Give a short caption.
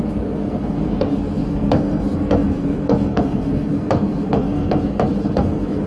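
Chalk writing on a chalkboard.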